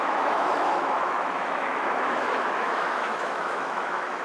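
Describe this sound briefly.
Royal Canadian Pacific heritage passenger cars rolling past on steel rails.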